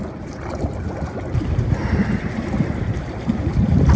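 Water lapping and sloshing at the pool surface close to the microphone, with gusty wind rumble on the microphone.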